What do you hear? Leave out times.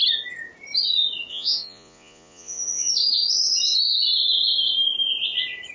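Songbirds singing: phrases of quick, high chirps and whistled notes.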